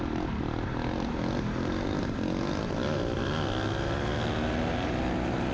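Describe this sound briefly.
Pit bike's single-cylinder engine running continuously under way.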